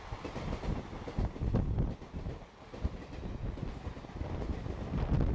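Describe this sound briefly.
Passenger train coaches behind a WAP-7 electric locomotive rushing past at about 110 km/h, a steady rumble and rush with rapid clicking of wheels over rail joints.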